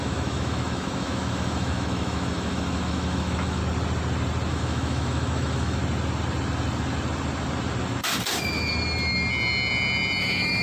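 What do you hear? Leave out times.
Steady low hum of the ship's running generator machinery in the switchboard room.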